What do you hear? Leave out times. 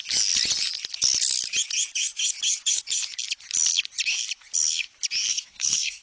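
Dense, continuous high twittering and chirping of many small birds.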